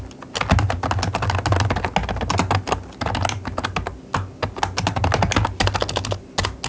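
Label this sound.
computer keyboard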